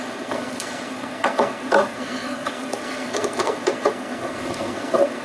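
Handling clicks and knocks as the Apple Disk II drive's case and a hand tool are worked on a bench: three sharp clicks about a second and a half to one and a half seconds in, then a few lighter taps, over a faint steady hum.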